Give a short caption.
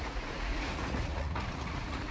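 Mountain bike riding down a rocky dirt trail: knobby tyres rolling over dirt and loose stones, with a steady low rush of wind on the microphone and scattered clatter as the bike hits bumps and rocks.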